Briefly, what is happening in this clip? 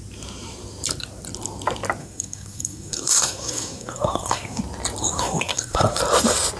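Close-up chewing and crunching of nachos, tortilla chips with sauce and toppings, in irregular bites with mouth clicks and smacks.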